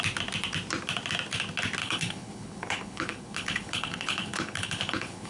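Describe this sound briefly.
Fast, continuous typing on an Endless 80 tenkeyless mechanical keyboard: rapid runs of keystrokes broken by several short pauses.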